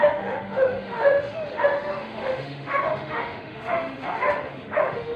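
A dog barking repeatedly at a steady pace, about two barks a second.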